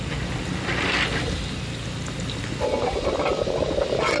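Rice and water boiling in a clay pot, a steady bubbling, with a few sharp metallic clinks near the end as the pot's steel lid is moved.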